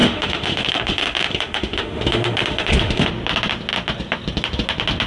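Aerial fireworks going off close by: a dense run of sharp crackling pops, with a heavier bang at the start and two more about three seconds in.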